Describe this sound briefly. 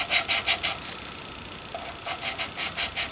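A new exhaust valve being lapped into its seat in a Subaru cylinder head with fine lapping paste, twisted back and forth on a rubber-tipped dowel.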